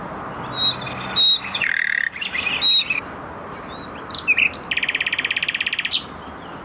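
Common nightingale singing: a few varied whistled and chirping phrases, then a rapid, even trill of one repeated note lasting just over a second, over a steady background hiss.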